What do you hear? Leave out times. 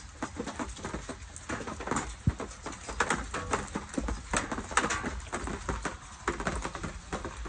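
Heavy storm rain pattering densely and unevenly on the hard surfaces around, with many sharp ticks like hail hitting.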